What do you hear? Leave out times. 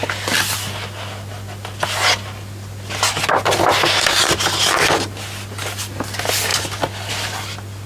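Sheets of scrapbook paper rustling and sliding against each other as a paper pad is leafed through and sheets are moved aside, in repeated short bursts. A steady low hum runs underneath.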